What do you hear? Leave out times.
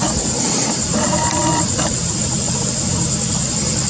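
Nikon Coolpix P900's zoom motor whirring as the lens zooms out.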